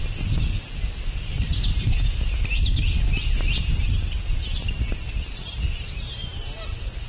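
Small birds chirping and trilling in the background over a low outdoor rumble, with a few dull knocks.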